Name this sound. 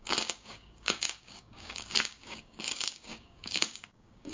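slime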